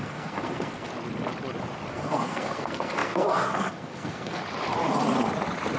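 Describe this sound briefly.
Wind buffeting the microphone over a steady wash of open sea.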